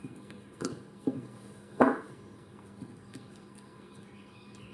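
A few short clicks and knocks of a small metal tool and carburetor parts being handled on a table, the loudest at the start and about two seconds in, over a faint steady hum.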